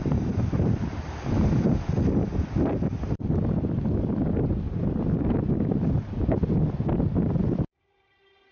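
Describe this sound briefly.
Wind buffeting the microphone on a moving boat.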